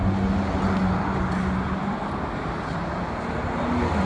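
Engine of a motor vehicle running out of sight, with a steady low drone over road noise; the drone rises a little in pitch near the end.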